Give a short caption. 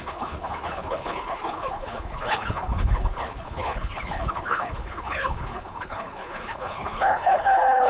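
A large flock of chickens clucking and chattering throughout.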